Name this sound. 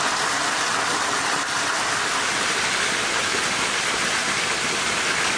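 stream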